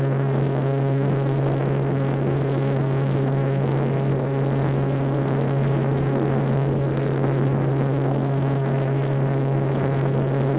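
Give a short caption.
Helicopter in level flight heard from inside the cabin: the engine and rotors make a loud, constant drone, a strong low hum under a wide hiss, unchanging throughout.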